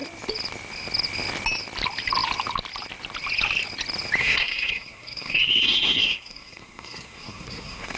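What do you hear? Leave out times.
Night insect chorus of crickets.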